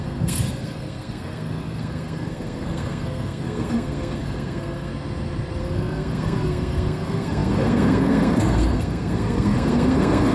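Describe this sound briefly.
Front-loader garbage truck's engine running steadily.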